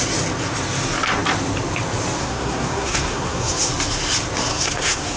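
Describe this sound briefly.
Comic book pages being handled and turned by hand: soft paper rustles and flicks.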